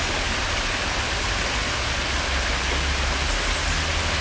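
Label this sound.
water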